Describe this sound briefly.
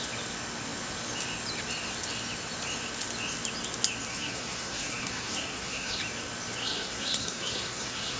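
Sparrows chirping, many short repeated chirps throughout.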